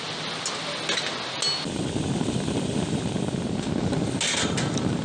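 A few small clicks and knocks at a steel box stove, then the steady low rush of a wood fire burning in it. About two-thirds of the way in, a short loud metal clatter of a steel camping kettle being handled on the stove's grill.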